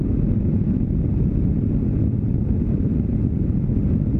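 Aeropilot Legend ultralight aircraft in cruise flight: a steady low drone of its engine and propeller.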